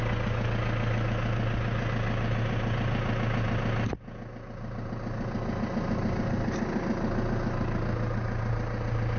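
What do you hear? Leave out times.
Case IH Farmall 75C tractor engine idling steadily.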